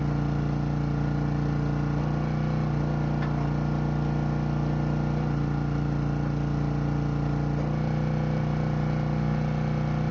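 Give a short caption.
Champion 27-ton log splitter's small single-cylinder gas engine running steadily.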